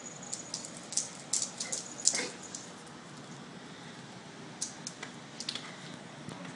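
Two dogs playing on a hard floor: flurries of quick clicks and scuffles from their claws and paws. One busy burst comes in the first couple of seconds and another near the end, over a steady background hiss.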